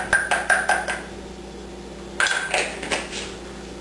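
Light clinking taps of a spice shaker being knocked against a small measuring cup and glass bowl to shake out garlic powder. A quick run of taps with a short ring comes in the first second, and another run comes from about two and a half seconds in.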